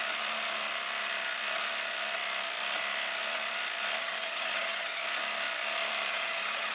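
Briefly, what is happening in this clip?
Harrington-Seaberg fire alarm box's spring-driven clockwork running: a steady, fairly loud mechanical whirring as the brass gear train turns, with no break or change in pace.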